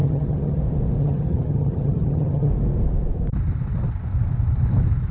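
Car road and engine noise heard inside the cabin, a steady low rumble. About two-thirds of the way through it cuts off abruptly and gusty wind buffets the microphone.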